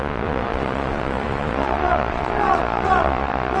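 Steady pitch-side ambience from an empty football stadium, with faint, distant shouts from players on the pitch between about two and three and a half seconds in.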